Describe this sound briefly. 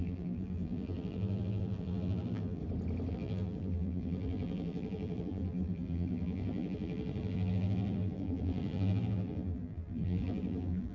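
Lifted mud truck's engine revving in repeated surges, rising and falling several times as the truck drives through deep mud and water.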